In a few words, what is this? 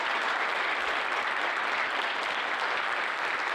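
audience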